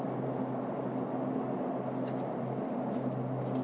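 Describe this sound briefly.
Steady low droning hum from the sky, like a plane that is passing but never passes, holding the same pitch and loudness throughout.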